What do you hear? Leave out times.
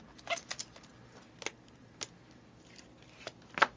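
Trading cards being handled: card stock and a clear plastic card sleeve clicking and sliding against each other, heard as a string of short, sharp, irregular clicks.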